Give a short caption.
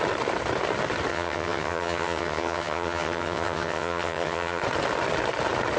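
Heavy rain falling on grass and a shallow puddle, a steady hiss of drops.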